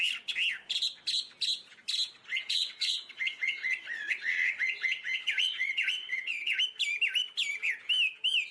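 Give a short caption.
Chinese hwamei (Garrulax canorus) singing: fast runs of varied whistled notes in four long phrases.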